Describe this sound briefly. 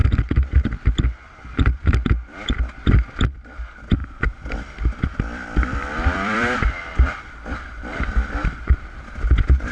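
Continuous jolting, rattling and low rumble from a ride along a rocky dirt singletrack, with the camera shaken by the rough ground.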